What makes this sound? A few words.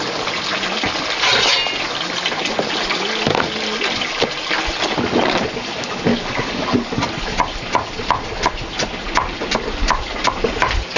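water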